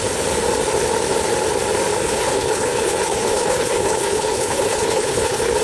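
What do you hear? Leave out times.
Water spraying steadily from a hose onto charred wood mulch, an even, unbroken rush of spray.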